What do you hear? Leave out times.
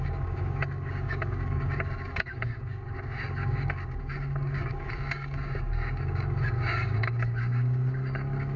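Side-by-side UTV engine running steadily, heard from the driver's seat, with short knocks and rattles from the machine jolting over the rough trail.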